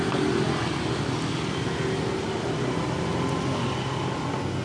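A steady low mechanical drone, as from a running motor or engine, with one short click about half a second in.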